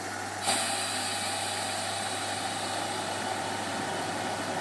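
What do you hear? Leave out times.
MÁV class V43 electric locomotive standing with its electrical equipment humming steadily.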